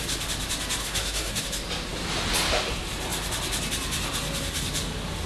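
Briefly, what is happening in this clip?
Hands rubbing and massaging over hair and scalp: a soft, steady rubbing hiss.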